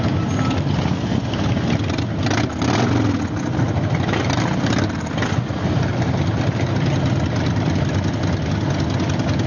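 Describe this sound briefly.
Harley-Davidson V-twin motorcycle engines running steadily in a group ride, heard from a moving bike, with a couple of brief louder swells.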